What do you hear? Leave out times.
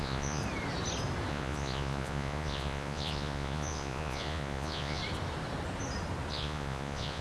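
Outdoor ambience of birds chirping over a steady low rumble.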